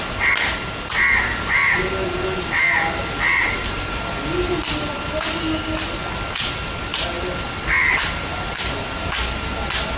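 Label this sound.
crow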